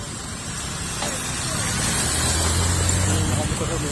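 A motor vehicle's engine running close by, a low steady hum that grows louder through the second half.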